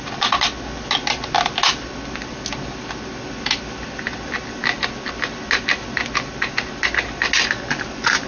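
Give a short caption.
Light clicks and taps of hard plastic parts and a screwdriver being handled while a Dyson SV10 cordless vacuum is taken apart, scattered irregularly.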